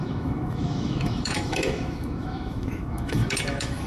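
A few light metal clicks and clinks from a wrench on the crankshaft sprocket bolt as the engine is turned by hand to its timing mark. There are three clicks around the middle and a quick cluster near the end.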